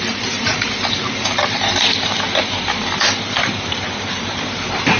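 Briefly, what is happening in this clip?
Irregular clicks, taps and crinkles of cardboard and plastic packaging being handled and opened, over a steady low background hum.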